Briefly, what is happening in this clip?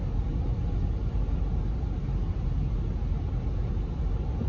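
Steady in-cab drone of a Freightliner Cascadia semi truck cruising at highway speed: engine and tyre-on-road noise, heavy in the low end, with no changes in pace.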